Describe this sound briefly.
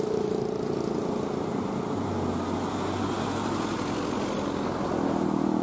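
Hino 500 dump trucks' diesel engines running as they pass, with mixed road traffic.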